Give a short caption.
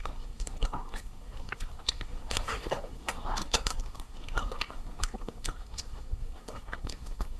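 Close-miked biting and chewing of a frozen peach-shaped ice cream bar: a steady run of sharp, crisp crunching clicks as the frozen bar is bitten off and chewed.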